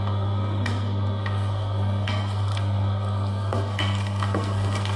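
Oscar DA1000 horizontal slow juicer running at low speed with a steady low motor hum as gotu kola leaves are pressed down the feed chute. A few sharp clicks and crackles come at irregular moments.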